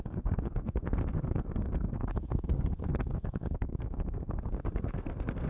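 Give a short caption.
Wind noise: the airflow of gliding flight buffeting a paraglider pilot's camera microphone, a steady, loud rumbling rush.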